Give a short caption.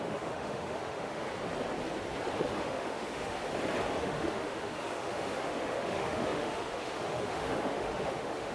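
Ocean surf.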